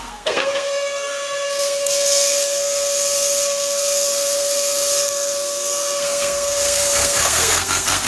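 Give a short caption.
A small electric motor whining at one steady pitch as a model tipper trailer's bed is worked.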